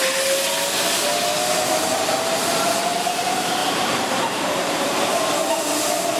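Keihan 7200-series electric train running past the platform: loud rolling noise with a hiss, and a motor whine that rises slowly in pitch as the train gathers speed.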